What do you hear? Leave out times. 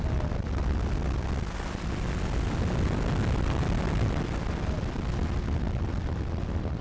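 Wind buffeting the microphone in the open seat of a trike ultralight in flight, over the drone of its engine.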